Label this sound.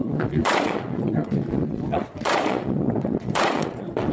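gunshot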